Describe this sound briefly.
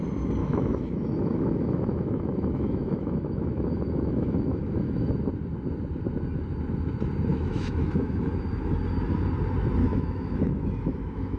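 Steady low rumble of a running vehicle.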